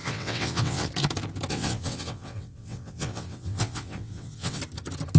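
Rabbits' feet scrabbling and pattering on the straw-strewn floor of a wooden hutch as a buck mounts a doe: a dense, uneven run of soft scratches and taps.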